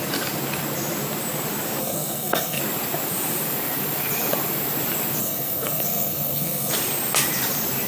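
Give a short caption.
Rainforest ambience: a steady faint hiss of insects and distant wildlife, broken by a few sharp clicks.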